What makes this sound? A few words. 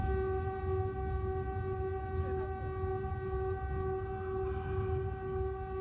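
train horn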